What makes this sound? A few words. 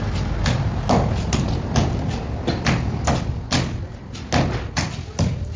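knocking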